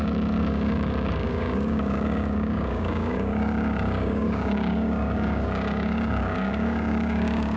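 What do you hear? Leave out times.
Can-Am ATV engine running while being ridden, its pitch rising and falling as the throttle is opened and eased.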